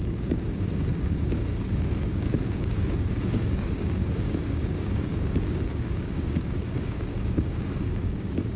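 Heavy hurricane rain hitting a car's roof and windshield, heard from inside the moving car: a dense, steady patter of drops over the car's road and tyre noise on the flooded highway.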